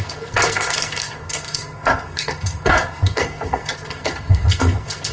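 A block of cheese rubbed down a metal box grater, in irregular rasping, clacking strokes, mixed with knife taps on a wooden cutting board.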